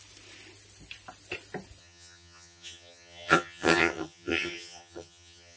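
A few light clicks and knocks of kitchen utensils on pans, with two louder knocks a little over halfway through, over quiet room sound.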